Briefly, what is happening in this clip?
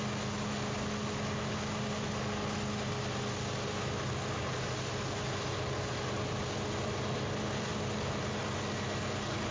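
Claas Lexion 670 combine harvester at work, its engine and threshing machinery running with a steady, loud drone as it picks up windrowed chicory seed crop with a draper pickup.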